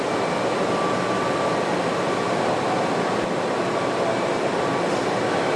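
Steady, loud rushing hum of the shuttle processing hangar's ambient machinery and air handling, even throughout, with a faint high tone coming and going.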